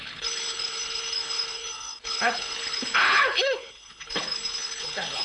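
Telephone bell ringing twice, each ring a steady ring of a little under two seconds, with a pause of about two seconds between them.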